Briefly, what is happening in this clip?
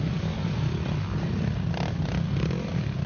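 Several off-road dirt bike engines running and revving unevenly as the bikes push through a tyre obstacle.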